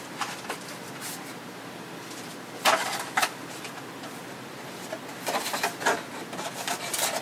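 Items and packaging being handled and rummaged in an open cardboard box: scattered light knocks and rustles, two sharper clicks about three seconds in, and a busier stretch of rustling and knocking near the end, over a low steady hum.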